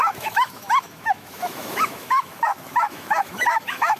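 Small dog yipping over and over in short, high-pitched yaps, about three to four a second.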